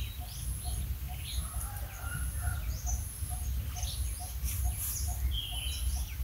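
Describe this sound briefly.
Outdoor bush ambience.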